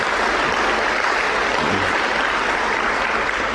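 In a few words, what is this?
applause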